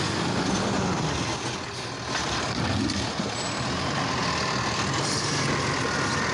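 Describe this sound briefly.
Automated side-loader garbage truck running, its engine revving up and down in long swells as the hydraulic arm works, lifting a cart to tip it into the hopper, with a short knock late on.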